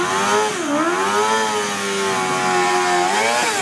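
Suzuki GSX-R sportbike's inline-four engine held at high revs during a burnout, spinning the rear tyre. The revs dip briefly about a second in, hold steady, then drop away near the end.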